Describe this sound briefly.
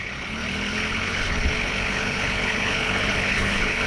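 Off-road buggy engine running.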